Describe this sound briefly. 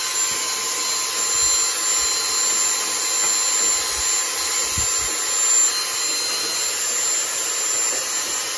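Dyson handheld stick vacuum running steadily with a high motor whine, its wand sucking dust from a fridge's condenser coil. A few light knocks as the nozzle bumps the coil.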